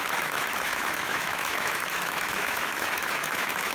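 Audience applauding steadily: many hands clapping at once in an even, dense patter.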